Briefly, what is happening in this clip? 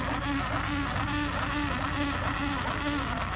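Crab boat engine and pot hauler running steadily as a crab pot line is pulled up through the davit block.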